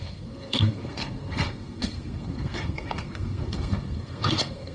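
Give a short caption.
Knife chopping a bell pepper on a plastic cutting board in separate knocks.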